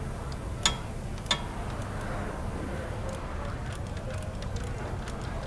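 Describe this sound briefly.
A hand ratchet wrench clicking.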